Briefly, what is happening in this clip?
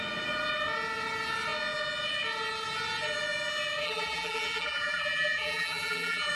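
German two-tone emergency sirens on responding fire engines, high and low notes alternating, with more than one siren sounding at once and out of step.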